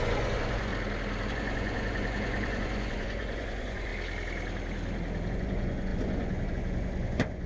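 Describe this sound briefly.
1946 Willys CJ2A's Go-Devil four-cylinder flathead engine idling steadily.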